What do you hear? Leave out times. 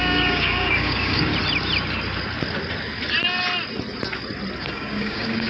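Goats bleating a few short times.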